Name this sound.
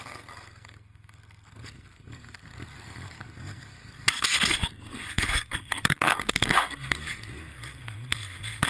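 camera impacts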